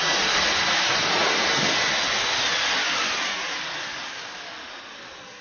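Air being pumped into an inflatable roof-eave ice-dam sleeve as it swells: a loud, steady rush of air that fades away over the second half, with a faint whistle falling in pitch.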